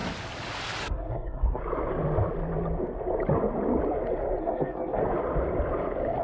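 Swimming-pool water splashing and gurgling, turning dull and muffled about a second in.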